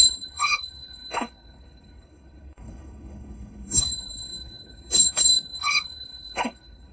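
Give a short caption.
Mobile phone ringtone playing over and over.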